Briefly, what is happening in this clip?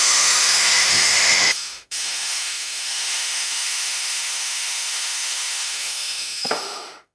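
An old corded Makita electric drill running free with no load in three trigger pulls.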